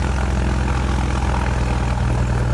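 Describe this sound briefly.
Cessna 182's piston engine and propeller heard from inside the cabin, running at takeoff power.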